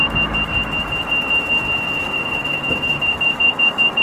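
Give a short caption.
Pedestrian crossing signal beeping.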